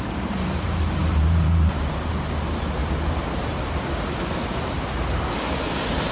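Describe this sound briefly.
Sea waves surging and washing over rocks.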